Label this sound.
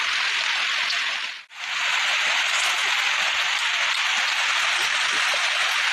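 rain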